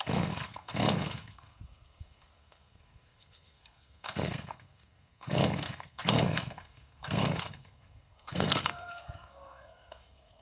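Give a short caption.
Gasoline brushcutter being pull-started by its recoil cord: a string of short pulls, each a brief burst of the engine turning over, in ones, twos and threes with pauses.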